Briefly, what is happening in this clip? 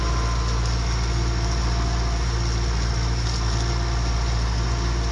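MTZ-892 tractor's diesel engine running steadily under load while towing a field cultivator through the soil. The engine pulls it with ease at about 1600–1700 rpm.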